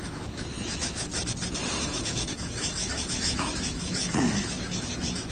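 Marker scribbling on a paper worksheet: faint, rapid back-and-forth colouring strokes. A brief voice sound comes about four seconds in.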